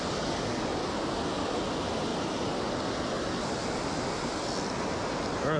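Water pouring over a low dam spillway close by: a steady rush of white water.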